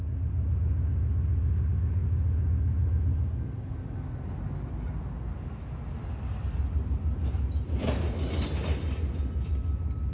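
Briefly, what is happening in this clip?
Diesel locomotive engine running as it pulls a cut of freight cars.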